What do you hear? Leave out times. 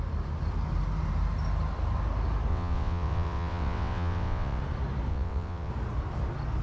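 Heavy truck engine running steadily with a deep, continuous rumble.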